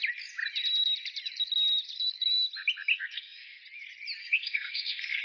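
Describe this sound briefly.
Songbirds singing together in a dense, continuous chorus of high chirps, whistles and rapid trills.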